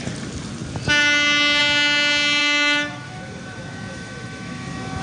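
Locomotive horn of the approaching Madhumati Express sounding one steady blast of about two seconds, starting about half a second in, warning of the train's approach to the station.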